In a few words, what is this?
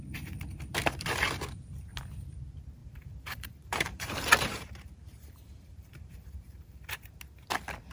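mushroom picking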